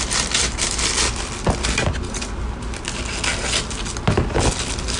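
Thin clear plastic packaging bag crinkling and rustling as it is handled, with a few louder clicks, the strongest about four seconds in.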